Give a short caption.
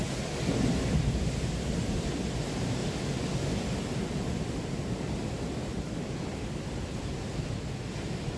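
Wind buffeting the microphone along with sea surf.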